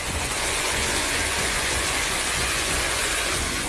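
Fast-flowing floodwater rushing and churning across a paved road: a steady, loud rushing noise.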